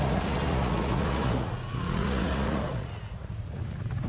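Side-by-side UTV engine revving, its pitch rising and falling twice, then easing off to a steadier, quieter drone about three seconds in.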